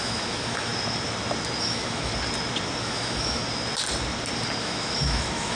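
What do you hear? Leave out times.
A cricket chirping steadily in a high, regularly pulsing tone over a constant hiss.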